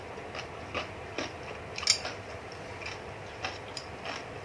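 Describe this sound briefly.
A person chewing crisp food close to the microphone: soft, irregular crunches and clicks, quiet overall.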